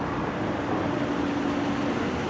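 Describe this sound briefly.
A car running: steady engine and road rumble that slowly grows louder.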